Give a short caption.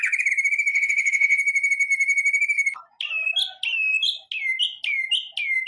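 White-rumped shama (murai batu) singing loudly in long, varied phrases.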